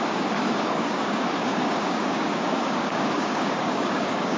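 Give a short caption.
Steady rush of a fast glacial meltwater stream running over rocks.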